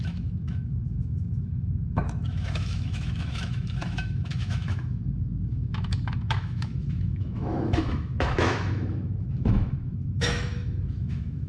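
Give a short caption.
Kitchen scissors snipping gelatin sheets into small pieces, in repeated bursts of crisp cuts with short pauses between. A steady low hum runs underneath.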